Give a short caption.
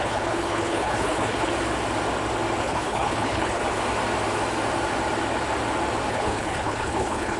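Heavy diesel haul trucks driving past on a gravel road: steady engine and tyre noise.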